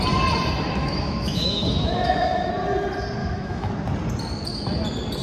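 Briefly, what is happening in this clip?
A basketball being dribbled on a hardwood gym floor, with short high shoe squeaks and players' shouts, all echoing in a large indoor hall.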